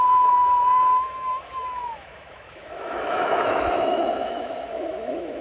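A man whistling one long steady note that slides down in pitch and stops about two seconds in, followed after a short pause by a breathy blow through pursed lips lasting about three seconds.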